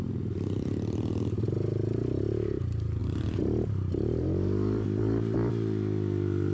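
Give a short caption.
Kawasaki KLX110R pit bike's small four-stroke single with an aftermarket full exhaust, running under throttle on a dirt trail, its pitch repeatedly rising and falling as it revs up and backs off.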